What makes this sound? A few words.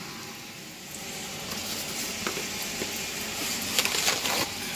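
frying food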